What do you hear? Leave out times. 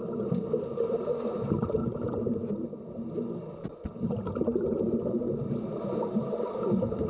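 Underwater ambience in a swimming pool: a steady hum with the gurgle of scuba divers' exhaled bubbles from their regulators.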